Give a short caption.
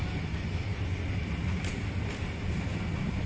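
Steady rumble of a steam-hauled heritage train's carriage wheels running along the track, with scattered sharp clicks and rattles at irregular intervals, heard from inside a wooden carriage with its window open.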